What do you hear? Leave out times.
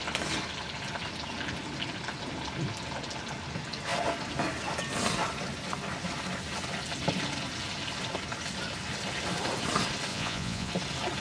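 Food sizzling steadily in a metal pan over an open wood fire, with scattered small crackles and knocks.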